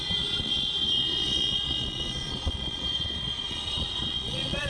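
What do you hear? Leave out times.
Wind and road noise recorded from a moving vehicle in traffic, with a steady high-pitched tone running throughout.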